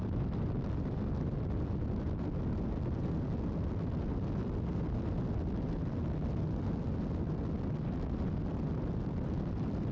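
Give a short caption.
Steady wind noise buffeting the microphone of a BMW S1000XR motorcycle riding at speed, with the bike's running sound buried underneath it.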